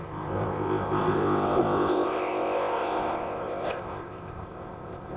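A car driving on a highway: steady road and engine noise, with a loud steady tone held for about two seconds from about a second in, and a short click near the end.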